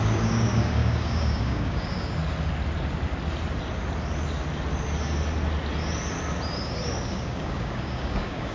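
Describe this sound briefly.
A vehicle pulling away.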